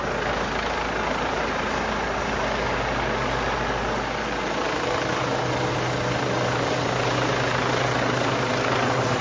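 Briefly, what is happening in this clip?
Eurocopter EC135 air ambulance helicopter flying low and coming in to land, its rotor and turbine noise loud and steady.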